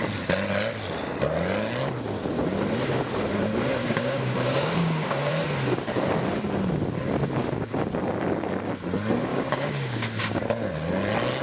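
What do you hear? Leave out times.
Turbocharged tractor engine revving up and down over and over.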